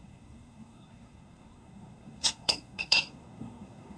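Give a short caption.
A spoon clinking against a jar of tikka masala sauce as sauce is scooped out. The clinks are short and ringing and come in a few scattered groups, with a couple of duller knocks between them.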